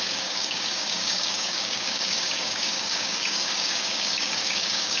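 Green-banana slices (tajadas) frying in hot oil: a steady sizzling hiss with many small crackles.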